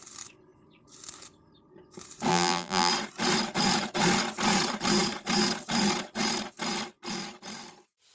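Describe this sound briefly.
Corded electric drill boring through a steel plate.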